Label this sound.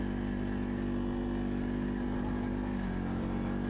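ATV engine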